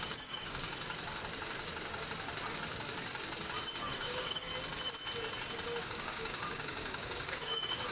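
A small metal bell rung in sets of three quick strikes, about half a second apart, with a new set every four seconds or so. Each strike rings on at a high, clear pitch over a steady background hum of street noise.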